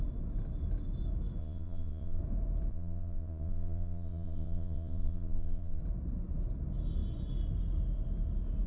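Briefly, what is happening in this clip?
Car driving along a road: a steady low rumble of engine and tyres.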